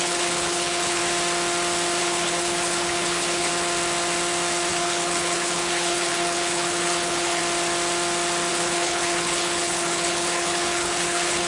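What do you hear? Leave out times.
Electric motor and propeller of a Skywalker FPV plane heard through the onboard camera's audio: a steady droning tone over a constant hiss.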